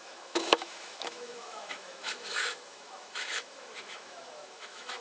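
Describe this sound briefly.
Small plastic building-block pieces clicking and knocking against each other and the tabletop as they are handled: a scattering of sharp clicks.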